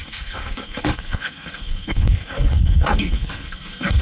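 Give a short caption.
Steady chorus of insects, crickets or similar, with scattered short scrapes and knocks and a few low thuds.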